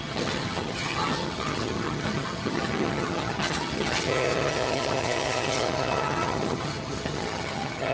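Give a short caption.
Freight cars of a CSX train rolling past, steel wheels clattering over the rail joints.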